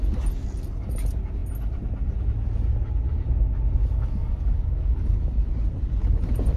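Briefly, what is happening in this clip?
Low, steady rumble of an off-road vehicle crawling over a rough, rutted dirt-and-snow trail, heard from inside the cab.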